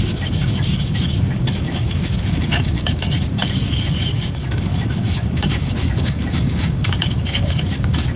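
A bristle brush scrubbing stain polish onto a pierced oak fret: a continuous scratchy rubbing of the bristles on the wood, with a few sharper ticks as the brush catches the edges.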